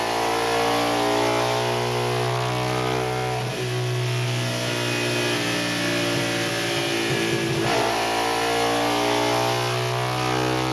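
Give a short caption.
Yamaha 135LC's single-cylinder four-stroke engine, with a 65 mm ceramic bore and a custom exhaust, making a full-throttle dyno pull.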